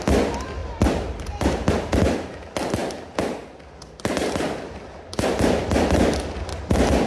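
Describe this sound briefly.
Fireworks display: aerial shells bursting in a rapid, irregular string of sharp bangs, with a continuous low rumble between them.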